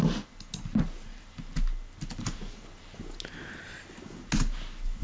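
Computer keyboard keys tapped at an irregular pace, with the sharpest strikes at the start, about a second in and twice near the end, and softer taps between.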